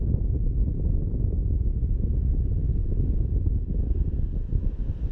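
Wind buffeting the microphone: a loud, rough low rumble that gusts unevenly throughout.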